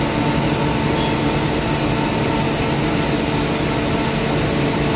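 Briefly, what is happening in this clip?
SCR Comp SCR50M rotary screw air compressor running steadily, a hum with a few held tones over a steady hiss.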